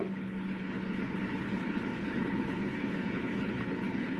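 Philips airfryer running, its fan giving a steady whir with a faint hum.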